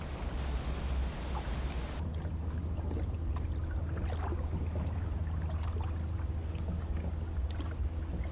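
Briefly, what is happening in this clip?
Paddles stroking through calm river water, with drips, small splashes and water trickling off the blades. A steady low rumble runs underneath.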